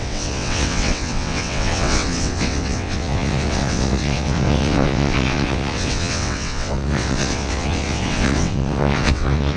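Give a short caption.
Wind buffeting an action camera's microphone at riding speed, over the steady rumble of mountain bike tyres rolling on a dirt trail covered in dry leaves. Small clicks and rattles from the bike run through it.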